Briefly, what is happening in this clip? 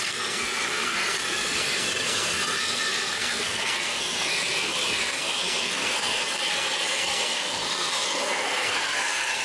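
Vacuum cleaner running steadily at full suction, its crevice nozzle drawn over truck floor carpet with a rubbing, scraping hiss.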